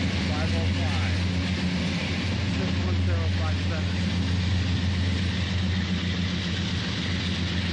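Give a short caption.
Amtrak Coast Starlight pulling out behind its diesel locomotives: a deep, steady engine hum under rushing rail noise that grows louder.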